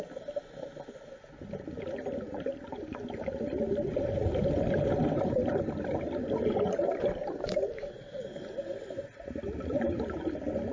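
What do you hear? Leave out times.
A scuba diver breathing underwater, heard from the diver's own camera.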